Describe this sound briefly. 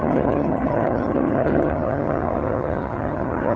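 Loud jet noise from a Dassault Rafale fighter's engines flying a display.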